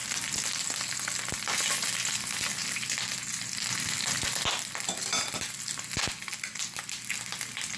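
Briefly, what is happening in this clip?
Pork belly pieces searing in hot oil in a cast-iron skillet: a steady sizzle with frequent sharp pops and crackles.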